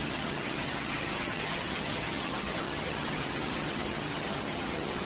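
Heavy rain pouring down on a street and pavement, a steady, even hiss.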